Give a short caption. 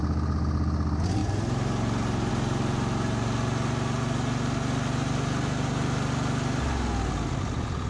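22 horsepower Briggs & Stratton V-twin on a Huskee lawn tractor running steadily, its speed shifting a few times.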